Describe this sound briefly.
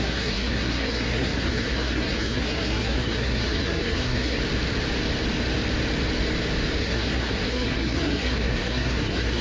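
Audio presented as the Venera 14 lander's soil drill running on the surface of Venus: a steady mechanical hum with a few held tones under an even hiss, unchanging.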